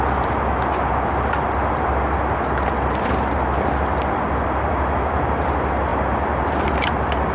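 A small songbird calling: short, very high thin notes, in pairs and then a quick run, ending in a falling slurred note about three and a half seconds in, over a steady background rush.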